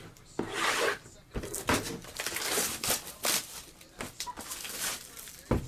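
Plastic shrink wrap crinkling and tearing as it is pulled off a sealed trading-card box, with the cardboard box knocking and tapping on the table several times.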